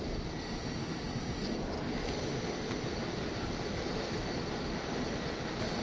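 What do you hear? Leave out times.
R44 subway car running at speed, heard from inside the car.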